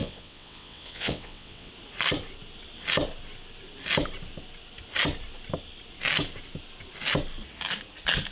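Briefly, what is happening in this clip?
Cleaver chopping peeled sweet potato into chunks on a thick wooden chopping block.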